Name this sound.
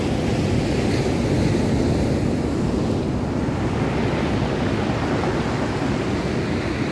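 ocean waves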